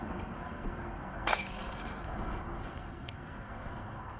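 A disc striking the hanging chains of a disc golf basket: one sudden metallic jangle about one and a half seconds in, ringing on for about a second as the chains settle.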